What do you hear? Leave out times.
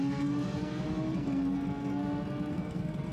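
Drag-racing motorcycle engines. One bike accelerates hard, its pitch climbing with a few dips at the gear changes and fading as it runs off down the strip.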